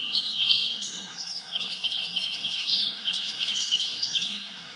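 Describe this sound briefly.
Birds chirping and singing in quick, repeated short phrases.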